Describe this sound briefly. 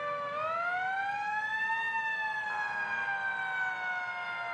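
Fire truck sirens sounding in a parade, several overlapping: each winds up quickly in pitch.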